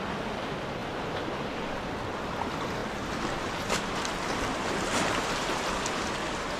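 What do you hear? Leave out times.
Sea swell washing and splashing against rocky cliffs and lapping around a sea kayak, rising and falling in surges.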